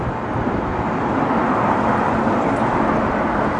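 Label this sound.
vehicle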